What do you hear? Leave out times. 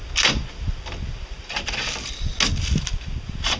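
Cured fibreglass cracking and snapping as a screwdriver pries a laid-up half boat hull free of its form. The sharp clicks and cracks come in scattered runs.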